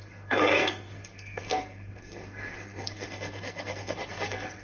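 Steel ladle stirring and pressing noodles in a pan of cooking masala broth: a loud scrape about half a second in, then a light, steady crackle of soft stirring and bubbling, over a low steady hum.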